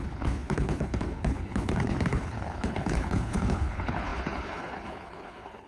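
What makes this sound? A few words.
fireworks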